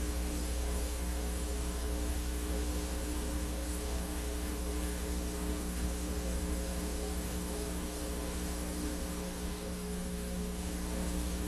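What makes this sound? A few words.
mains hum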